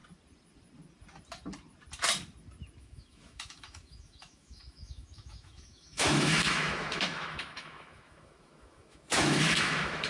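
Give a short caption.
Three rifle shots, each with a long echoing tail.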